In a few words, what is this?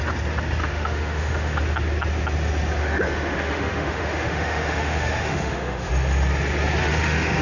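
leaf blower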